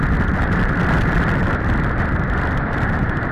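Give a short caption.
Motorcycle at road speed heard from the bike: heavy wind rush over the microphone with the engine running underneath.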